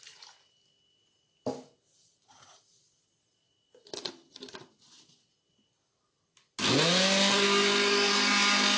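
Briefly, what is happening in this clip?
Countertop blender chopping chunks of ginger, garlic, lime and cucumber in a little water: after a few faint knocks.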